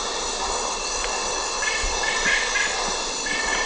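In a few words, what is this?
potoo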